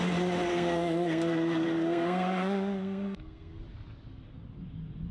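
Mk1 Ford Escort RSR race car engine running loud at high revs, its pitch held nearly steady as the car passes close by. About three seconds in it cuts off abruptly to a quieter race car engine further away.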